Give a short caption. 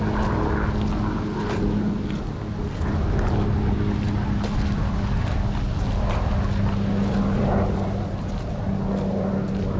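A steady, low engine hum.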